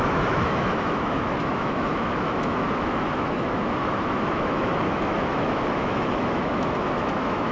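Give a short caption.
A tractor engine running steadily.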